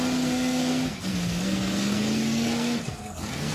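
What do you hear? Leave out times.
Mud truck's big exposed engine held at high revs as its giant lugged tyres churn through deep mud.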